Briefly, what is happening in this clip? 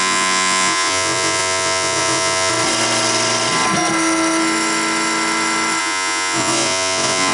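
Gravograph M20 engraving machine rotary-engraving a stainless steel tag: the spindle and cutter run with a steady high whine.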